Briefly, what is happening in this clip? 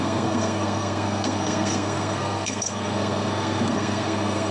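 Metallic clicks and clinks as a steel bar is set in a metal lathe's three-jaw chuck and the jaws are tightened, over a steady machine hum.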